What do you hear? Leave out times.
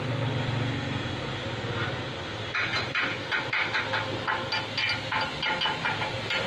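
Workshop sound with a steady low motor hum.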